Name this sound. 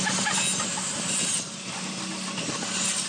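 band saw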